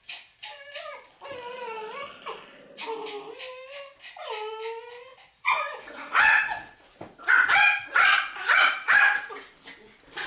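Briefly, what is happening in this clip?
A beagle puppy and a chihuahua–Jack Russell cross barking at play.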